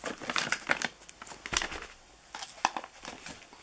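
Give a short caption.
Cardboard firework barrage cakes being handled and shifted by hand, with crinkling rustles and light knocks that come in three clusters.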